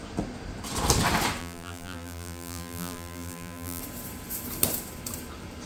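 Pomeranian tussling with a plush teddy bear: faint scuffling and dog sounds, loudest in a short burst about half a second in, with a sharp click about four and a half seconds in.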